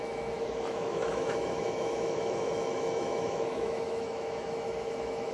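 EverStart 10 A smart battery charger humming steadily while charging a 12 V lithium iron phosphate battery, a high-pitched tone held level over a fainter electrical hum.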